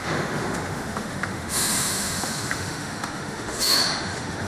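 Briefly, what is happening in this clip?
Automatic three-side labeling machine for oil bottles running.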